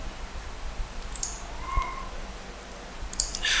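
Computer mouse clicking faintly a few times, scattered through a quiet pause.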